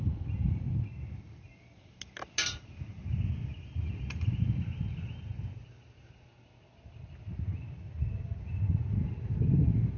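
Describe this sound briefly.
Metal pliers twisting a thin aluminum wire tight around a small maple branch, tightening a tourniquet until it bites into the bark: a few sharp metallic clicks spread through, over a low uneven rumble.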